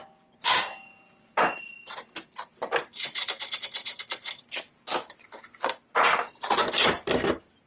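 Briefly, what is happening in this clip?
Hands and tools working on the metal parts of a 1929 Maytag Multi-Motor engine during disassembly: scattered clinks, clicks and scrapes.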